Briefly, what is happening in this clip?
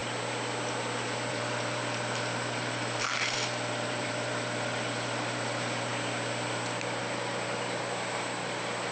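Steady electrical hum of running aquarium equipment such as sump pumps and lighting, with a low hum and fainter higher tones. About eight sharp clicks and knocks come at irregular intervals over it.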